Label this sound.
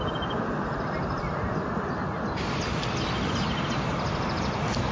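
outdoor ambience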